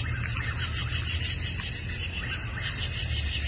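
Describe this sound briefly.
Night insect chorus.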